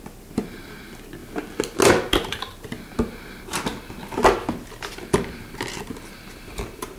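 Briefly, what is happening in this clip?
Handling of a boxed Pop! vinyl figure: a cardboard box slid out of a clear plastic protector case and its flap opened, giving scattered clicks, scrapes and rustles of plastic and cardboard.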